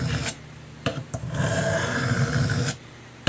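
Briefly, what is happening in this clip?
Knife blade being stroked along a wet 300-grit diamond sharpening plate.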